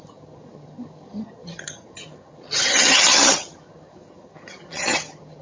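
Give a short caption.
A man slurping noodles from a bowl.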